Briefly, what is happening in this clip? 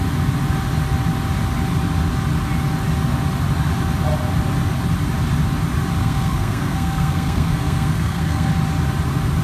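Steady low rumble with a constant mid-pitched hum above it, the even drone of running machinery or ventilation.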